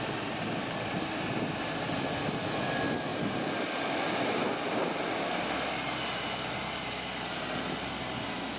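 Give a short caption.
Fendt Vario tractor's diesel engine running under load while ploughing, with the rush of the working machine.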